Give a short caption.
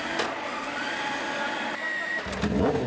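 A Moto2 racing motorcycle's Triumph 765cc three-cylinder engine running.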